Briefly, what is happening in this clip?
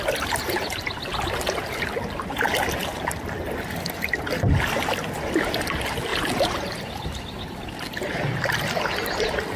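Kayak paddling on calm water: a soft wash of paddle dips and drips, broken by a few sharp knocks.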